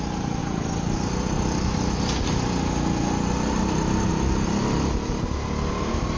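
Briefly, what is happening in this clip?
Go-kart motor whining as it is driven at racing speed, its pitch slowly rising and falling as the kart speeds up and slows through the corners, over a heavy low rumble of wind and vibration on the helmet-mounted camera.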